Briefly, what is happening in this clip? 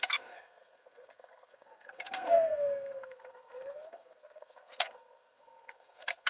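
Sandpaper rubbing against a wooden bowl spinning on a lathe.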